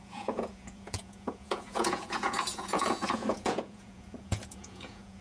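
Scattered metallic clinks, clicks and knocks of metal parts being handled, busiest in the middle, with one sharp click about four seconds in, over a faint steady hum.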